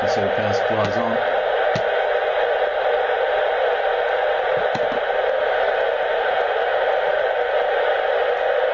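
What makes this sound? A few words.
radio static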